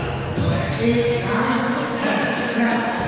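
Players' voices echoing in an enclosed racquetball court, with sharp smacks of the wallyball, once about half a second in and again near the end.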